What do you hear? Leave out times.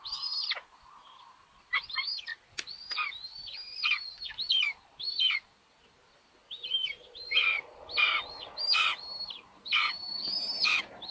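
Nestling birds of prey begging in the nest while being fed.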